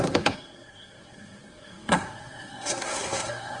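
A quick cluster of sharp taps near the start and a single sharp click about two seconds in, over a faint steady hum, in a film's soundtrack.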